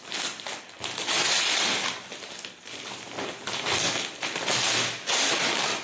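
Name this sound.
plastic bag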